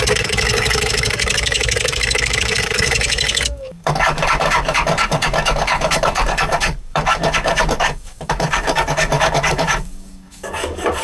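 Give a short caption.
Rasp cutting an oak mallet handle in rapid back-and-forth strokes, thinning it to a sharper taper, with a few brief breaks.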